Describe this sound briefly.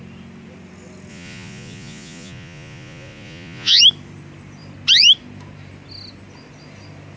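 Canary giving sharp single call notes, each a quick high note dropping in pitch.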